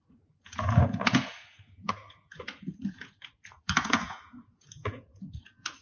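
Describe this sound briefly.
Computer keyboard keys tapped in an irregular run of separate clicks.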